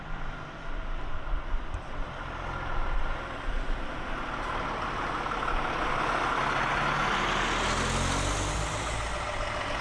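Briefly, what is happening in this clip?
A vehicle siren sounding a wail that sweeps up and down.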